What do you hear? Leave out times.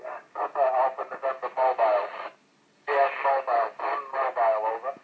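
Amateur radio voice traffic heard through a Yaesu FT-817 receiving FM on the 10-metre band at 29.620 MHz, the output of a repeater: stations calling in turn, with the thin, narrow sound of radio audio.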